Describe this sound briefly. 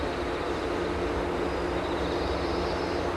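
DE15 diesel locomotive's engine running with a steady hum over a low rumble, growing louder as the locomotive approaches hauling its train.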